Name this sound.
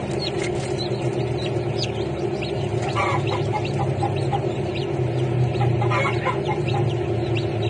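chick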